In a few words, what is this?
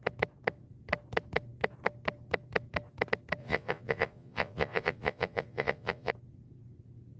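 phone keyboard typing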